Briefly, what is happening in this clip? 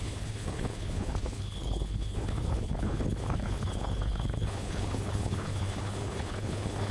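Tarot 650 quadcopter's electric motors and propellers whining steadily, as picked up by the GoPro mounted on the airframe. The motor tones shift in pitch now and then over a rushing noise.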